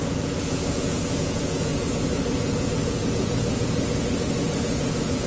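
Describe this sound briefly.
Steady machine drone with several held low tones and an even hiss over it, unchanging throughout: paint-shop machinery running.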